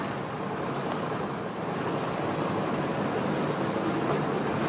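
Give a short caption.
Steady street noise of road traffic.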